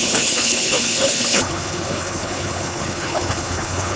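Steam traction engine hissing steadily with escaping steam. The hiss cuts off suddenly about one and a half seconds in, leaving a quieter, low steady hum.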